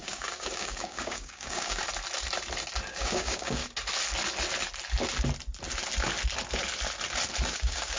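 Plastic bags of diamond-painting drills crinkling and rustling as they are handled and packed back into a cardboard box, with a few low knocks in the second half.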